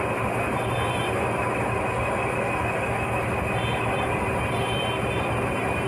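Steady outdoor background noise: an even rumbling hiss with no distinct events, ending abruptly.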